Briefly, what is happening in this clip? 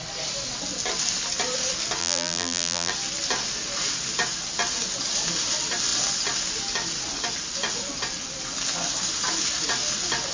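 Food sizzling on a hot steel teppanyaki griddle, with scattered clicks and scrapes of a metal spatula against the plate.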